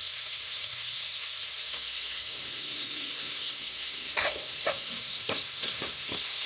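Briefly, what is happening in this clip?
Chopped onions frying in hot oil in a metal pot, a steady sizzle.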